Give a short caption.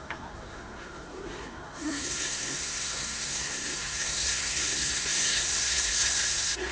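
Chicken wraps sizzling in oil in a frying pan as they are turned with a plastic spatula.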